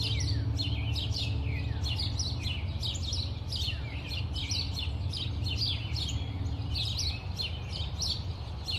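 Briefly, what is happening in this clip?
Many small birds chirping continuously.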